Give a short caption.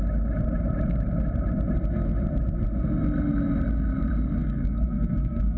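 Steady wind rush buffeting a bike-mounted GoPro Hero 3's microphone, with tyre rumble on asphalt, as a mountain bike coasts downhill at speed.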